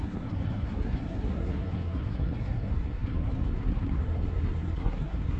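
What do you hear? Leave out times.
Sound-design rumble of a spacecraft's engines under thrust.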